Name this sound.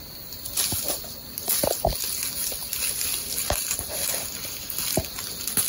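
rustling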